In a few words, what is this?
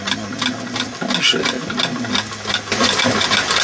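clicking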